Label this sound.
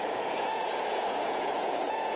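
freight train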